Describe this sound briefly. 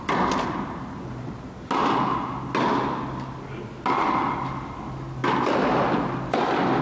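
Tennis ball struck back and forth by racquets in a rally, with bounces on the court, each sharp hit echoing with a long tail in a large indoor tennis hall.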